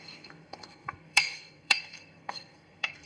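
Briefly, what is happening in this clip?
Steel spoon clinking and tapping against a glass plate while scooping flour: about a dozen irregular sharp clinks.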